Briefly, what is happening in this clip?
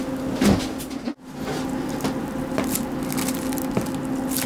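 Kitchen handling sounds: baking paper rustling, and sharp clinks of a ceramic plate and knife on a wooden counter, over a steady low hum.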